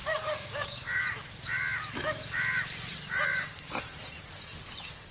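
A crow cawing four times in a steady series, a little under a second apart.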